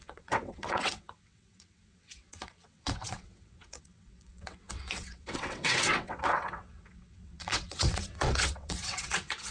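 Clear photopolymer stamps being pressed back onto their plastic storage sheet and the sheet handled: scattered light taps and clicks with plastic rustles, a louder rustle just past the middle and a cluster of sharp clicks near the end.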